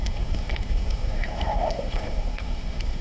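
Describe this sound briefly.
Underwater sound picked up by a submerged camera in shallow sea water.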